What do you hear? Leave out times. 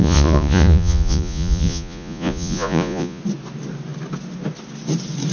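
A run of short scrapes and taps from hand work.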